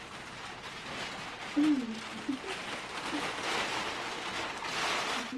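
Long sheet of crumpled brown packing paper crinkling and rustling continuously as a person wraps it around her body. A brief vocal sound comes about one and a half seconds in, and the rustling stops just before the end.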